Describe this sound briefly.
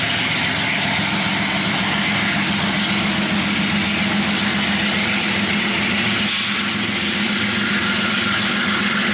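Freight train with diesel locomotives running close by: a steady engine drone under a wide, even rolling noise.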